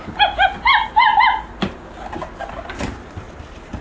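Lucy interactive plush puppy toy barking: a quick run of about five short, high yips from its small speaker in the first second and a half, followed by two sharp clicks.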